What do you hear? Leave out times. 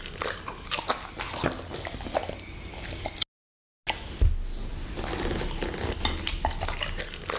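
Husky chewing dragon fruit.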